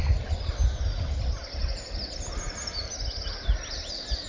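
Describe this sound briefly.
Small birds singing in high, rapid trills repeated again and again, with a few lower calls, over the faint steady wash of a shallow river.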